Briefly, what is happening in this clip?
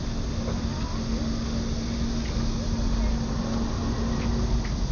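Steady road-traffic rumble with passers-by talking.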